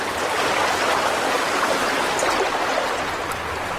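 Fast-flowing river water rushing with a steady, even noise, the sound of a river swollen by spring floodwater.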